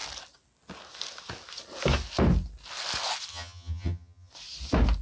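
A boxed set of books being handled and set down: three dull thuds, the loudest about two seconds in, with plastic wrap crinkling between them.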